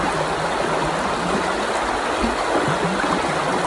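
Shallow rocky creek flowing: a steady rush of water.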